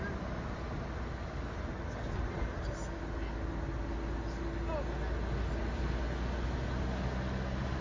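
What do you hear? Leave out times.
Car engine and tyre noise heard from inside the cabin while driving: a steady low drone that holds nearly even throughout.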